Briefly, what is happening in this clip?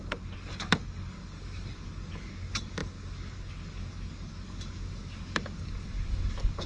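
Light, scattered clicks and rattles of wire being wound and twisted together by hand, as a lead wire is tied onto a wiring harness.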